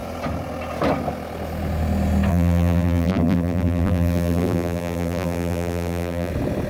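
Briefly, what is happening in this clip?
Caterpillar 262C Series 2 skid steer loader's diesel engine running steadily, with scattered sharp clicks and knocks.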